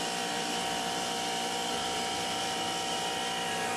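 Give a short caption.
Dry-process stone V-groover running, its cutter machining stone with a steady rushing noise.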